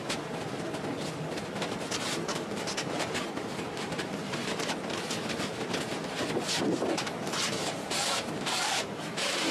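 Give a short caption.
Headliner material rubbing and rustling as its sleeves are worked along the headliner's metal rods, in short scraping strokes.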